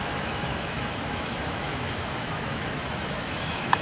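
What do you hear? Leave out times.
Steady low background rumble.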